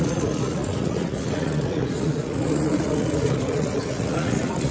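Steady hall ambience with the light mechanical rattle of a model LMS steam locomotive and tender running along the track.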